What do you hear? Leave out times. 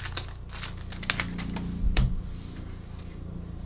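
Wrapper of a Panini Prism football card pack being torn open and crinkled.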